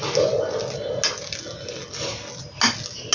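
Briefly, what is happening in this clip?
A spoon stirring a thick, stiff grated-vegetable batter in a bowl: soft squelching and scraping, with four sharp clinks of the spoon against the bowl.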